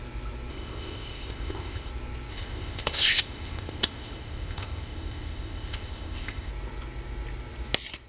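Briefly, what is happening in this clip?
A spoon and fork scraping and clinking against a plate while eating, in short scrapes.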